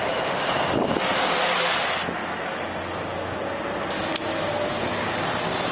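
Street traffic with a city bus driving past close by, its engine running. About half a second in, a rush of hiss starts and cuts off sharply a little over one and a half seconds in.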